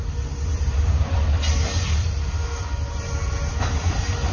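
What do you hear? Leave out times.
Aurizon coal train's hopper wagons rolling past: a deep, steady rumble of wheels on rail, with bursts of hiss and a thin, high wheel squeal from the wheel flanges on the curve.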